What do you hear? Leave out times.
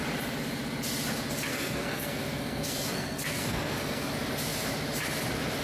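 Automatic snack pouch packing machine running.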